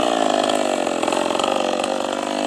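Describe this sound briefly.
Small two-stroke chainsaw cutting into a tree trunk.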